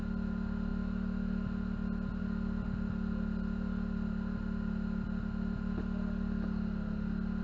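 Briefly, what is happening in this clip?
Powered-up Microlab computer speaker system giving out a loud, steady hum instead of sound. The repairer traces the fault to a burnt-out IC on its amplifier board.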